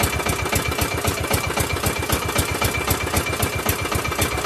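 Small engine of a motorized outrigger boat running steadily, an even rapid putter of about eight beats a second, with a thin steady high whine over it.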